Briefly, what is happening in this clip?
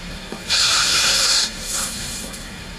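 Steady, low electrical mains hum from the guitar rig.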